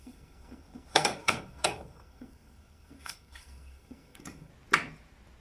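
Sharp plastic clicks from the controls of a Luxor WM 1042 washing machine being set: three close together about a second in, two fainter ones, and a louder single click near the end.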